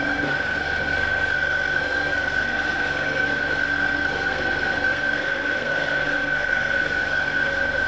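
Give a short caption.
Q'nique 19 longarm quilting machine running as it stitches free-motion quilting: a steady mechanical hum with a constant high whine.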